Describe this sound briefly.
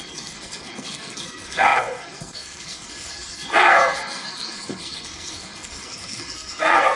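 Roe deer buck barking.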